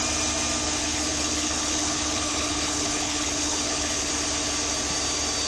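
Cordless drill running at a steady speed, spinning a stepper motor used as a generator to charge a capacitor. It makes a steady whine of several held tones with a hiss over them.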